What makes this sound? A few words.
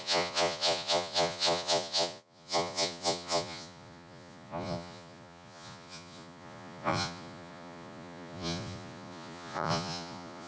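kitchen knife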